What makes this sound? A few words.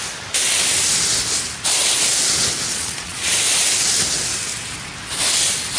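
dry leaves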